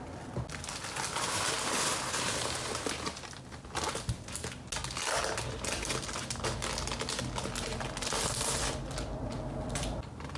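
Thin plastic mailer bag and plastic-wrapped poster pack being handled: irregular rustling and crinkling with quick small clicks, and one sharp crackle about four and a half seconds in.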